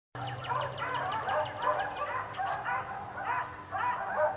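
Several dogs barking, rapid overlapping barks that start abruptly a moment in and carry on without a break.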